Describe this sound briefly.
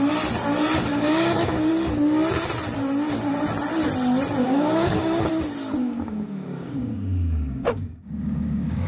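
A car engine revving hard over and over.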